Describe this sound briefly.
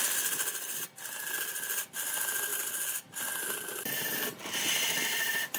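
Turning tool cutting into wood spinning on a lathe: a rough, rasping scrape that breaks off and starts again abruptly many times.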